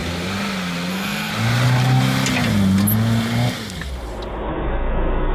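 Lada Niva's engine revving under load as it climbs a steep dirt bank, its pitch rising and falling. A little over three and a half seconds in, the sound changes abruptly to a low rumble with a fainter, steady engine note.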